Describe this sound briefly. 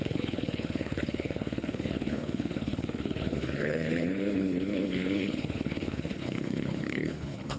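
Motocross bike engines running close up.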